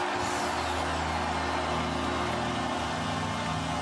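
The Calgary Flames' arena goal horn sounds one long steady blast of several tones at once, signalling a home goal, over a cheering home crowd.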